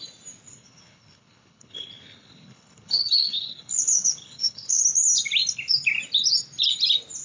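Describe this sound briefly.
Songbirds singing: quick, high chirping phrases in three bouts with short gaps between.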